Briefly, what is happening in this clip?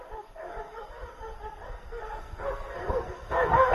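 A pack of English and Walker hounds baying on a bear, many voices overlapping in repeated drawn-out bawls.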